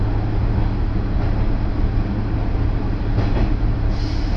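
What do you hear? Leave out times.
Iiyama Line diesel railcar running, heard from inside the passenger cabin: a steady rumble of the wheels on the rails with the engine's low hum under it. High-pitched wheel squeal rises several times.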